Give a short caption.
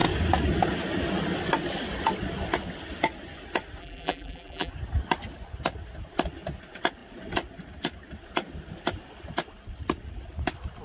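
A landed tuna beating its tail against the floor of a fibreglass boat.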